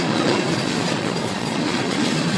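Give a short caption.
Covered hopper cars of a freight train rolling past close by, a steady run of wheel clatter with clicks over the rail joints. The grade crossing's mechanical bells ring along with it.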